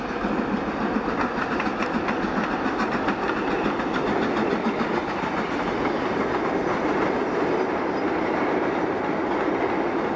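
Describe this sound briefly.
Goods train of empty steel mineral wagons rolling past behind an LMS Stanier Black Five 4-6-0 steam locomotive.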